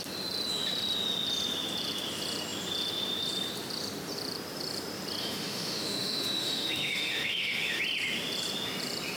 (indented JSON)
{
  "title": "Parque da Cantareira - Núcleo do Engordador - Trilha da Mountain Bike - vi",
  "date": "2016-12-20 08:29:00",
  "description": "register of activity",
  "latitude": "-23.41",
  "longitude": "-46.59",
  "altitude": "851",
  "timezone": "GMT+1"
}